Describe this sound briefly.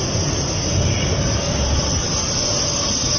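Steam hissing from the 15-inch-gauge Pacific steam locomotive Green Goddess as it draws into the station and stands alongside.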